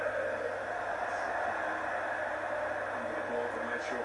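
Steady hiss with a low hum and faint, muffled voices in the background, as from a television playing in the room.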